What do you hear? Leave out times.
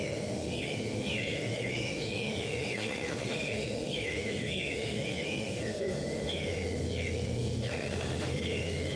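Steady buzzing drone with higher-pitched harmonics from the Casting Solutions foundry's machinery running, a sound likened to tornado sirens. Scattered chirps run through it, with a few sharp clicks from wifi interference in the recording.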